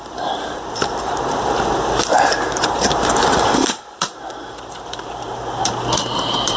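Plastic hinge-cover bezel of a Dell Latitude D630 laptop being pried up with a flat screwdriver: scraping and rubbing with several sharp clicks as its clips let go, the loudest about three and a half seconds in.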